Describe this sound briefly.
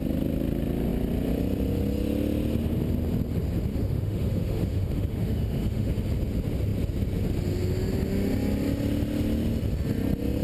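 Motorcycle engine running on the move, heard from a camera mounted on the bike. Its pitch climbs several times as the bike accelerates out of bends, over a steady low rumble.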